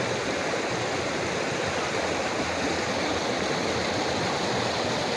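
Steady rushing of flowing water, an even hiss that starts abruptly and holds level.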